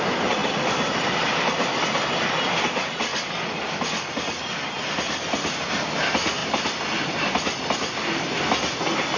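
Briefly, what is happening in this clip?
JR Freight EF210 electric locomotive and its container wagons passing close by while running down the grade, steel wheels rolling and clattering over the rail joints.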